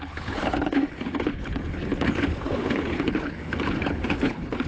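Irregular crackling and pattering of a wet cast net being shaken out over a plastic bucket, with small baitfish dropping and flapping inside it.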